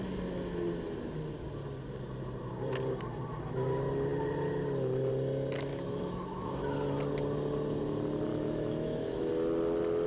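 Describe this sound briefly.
1991 Mazda MX-5's 1.6-litre four-cylinder engine, heard from inside the cabin, pulling up through the revs and dropping back at each gear change or lift several times on track.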